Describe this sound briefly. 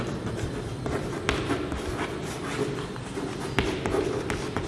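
Chalk writing on a blackboard.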